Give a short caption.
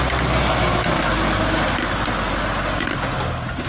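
Kubota M6040SU tractor's diesel engine running steadily under load while it pulls a disc plough through dry soil, growing louder as the tractor comes closer.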